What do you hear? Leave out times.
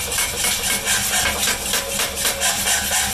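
Mechanical power hammer forging a red-hot steel axe head, its ram striking in rapid, evenly spaced blows over the steady hum of the machine's motor.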